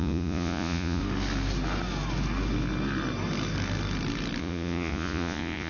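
Motocross bikes' engines revving hard at race speed, the pitch rising and falling as the throttle opens and closes.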